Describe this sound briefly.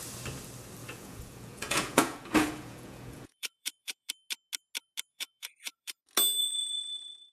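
Basket of wings lowered into a stainless electric deep fryer: a brief hiss of frying in the oil and metal clanks of the basket handle and lid.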